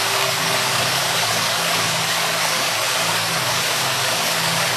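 Waterfall: a steady, even rush of falling water with a faint low hum underneath.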